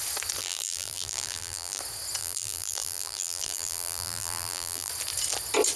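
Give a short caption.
Insects chirping steadily in the background, over footsteps crunching on gravel and scattered sharp clicks and knocks from handling a metal hitch part and a steel tape measure.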